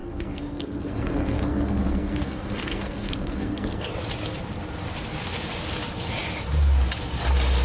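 Footsteps crunching on dry leaf litter over a faint steady drone that builds slowly louder. A deep rumble joins near the end, and it all cuts off suddenly.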